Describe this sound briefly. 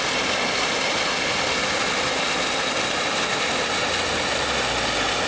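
Small waterfall and stream rushing steadily.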